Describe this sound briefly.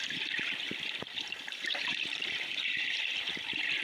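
Shallow sea water recorded underwater: a steady, crackling, trickling wash, dotted with many small clicks.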